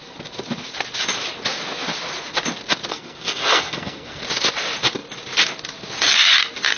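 Clear plastic stretch film being pulled off a hand roll and wound around a bin, crackling and rasping in irregular bursts, with one longer, loud rasp about six and a half seconds in.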